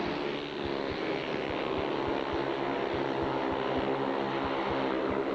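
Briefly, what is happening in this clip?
Several 500 cc single-cylinder speedway motorcycle engines running flat out in a race, their pitch wavering up and down as the riders go down the straights and through the bends.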